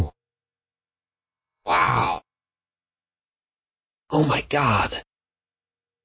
Speech > Solo speech
Oh! Wow!! OMG!!!
Different vocal expressions so simulate a character been suprised at something he sees. Made by R&B Sound Bites if you ever feel like crediting me ever for any of my sounds you use. Good to use for Indie game making or movie making. This will help me know what you like and what to work on. Get Creative!
Awe, Oh, OMG, Suprise, Suprised, Wow